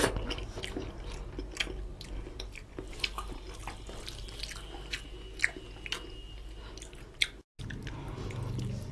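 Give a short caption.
Close-miked eating by hand: wet chewing, lip-smacking and sucking on oily mutton curry and rice, with biting at a curry-soaked mutton leg piece. Three very brief silent gaps break it up.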